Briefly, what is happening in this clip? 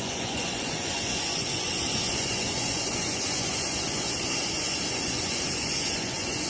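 Steady, loud whine and rush of a jet turbine running on an airport apron, unchanging throughout, with a thin high whistle over it.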